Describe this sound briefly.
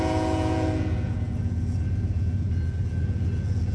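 Approaching diesel freight train: a steady low rumble.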